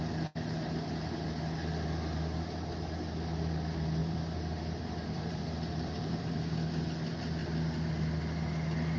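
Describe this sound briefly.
A Kubota rice combine harvester's diesel engine running steadily while it cuts rice.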